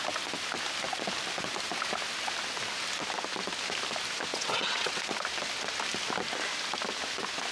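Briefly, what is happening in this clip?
Steady rain falling on rainforest leaves and the forest floor: a continuous hiss dense with small drop ticks.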